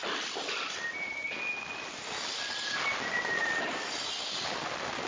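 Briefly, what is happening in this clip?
Hammer knocking a wooden tapping block against laminate floor planks to drive the click joints closed, in repeated irregular knocks. Short high whistled notes step up and down in pitch over the knocking.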